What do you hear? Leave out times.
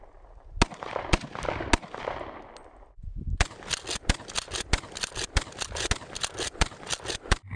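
Gunshots on an open-air range.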